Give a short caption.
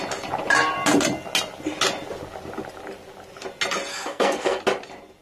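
Metal utensils clinking and knocking against an aluminium pan as cut arum pieces are tipped from a steel bowl into water, with a perforated skimmer in the pan.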